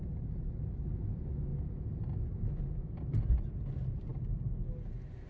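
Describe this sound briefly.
Car cabin noise while driving.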